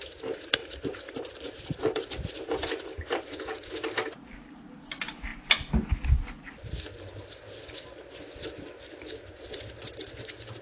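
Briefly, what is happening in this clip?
Hand-tool work on a motorcycle: a hex key and small bolts giving scattered light metallic clicks and taps amid glove rustling.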